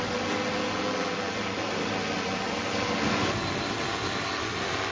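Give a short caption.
Multirotor firefighting drone's propellers whirring steadily in flight.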